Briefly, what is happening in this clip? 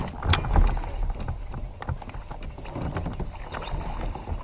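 A hooked largemouth bass splashing and thrashing at the surface as it is fought beside a kayak.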